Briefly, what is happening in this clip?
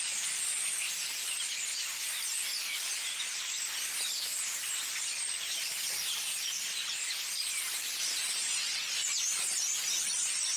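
A large flock of small birds hidden in a hedge, many chirping and chattering at once in a dense, unbroken twittering.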